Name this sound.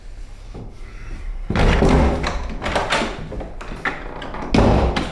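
door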